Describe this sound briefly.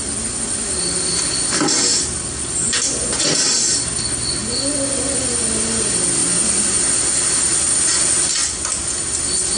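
A kitten hissing and spitting in short bursts, a defensive threat at a dog, several times over the stretch.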